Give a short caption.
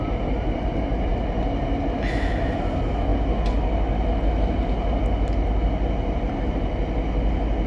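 VIA Rail passenger cars rolling past with a steady rumble of wheels on rails.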